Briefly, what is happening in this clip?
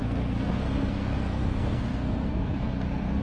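An engine running steadily under way: an even, unbroken drone with most of its weight low down.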